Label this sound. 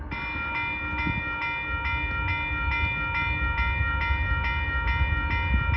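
train horn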